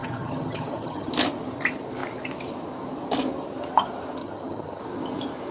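Pot of vegetable soup boiling in an aluminium wok: faint bubbling, with a few sharp pops and clicks.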